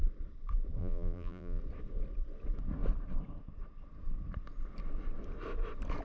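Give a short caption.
Shallow sea water sloshing and splashing close to the microphone around a wading angler's hands and arm as he handles a small fish he has caught, with a steady faint tone underneath.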